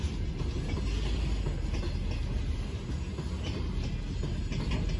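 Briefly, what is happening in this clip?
Freight train of open gondola wagons rolling past close by: a steady heavy rumble.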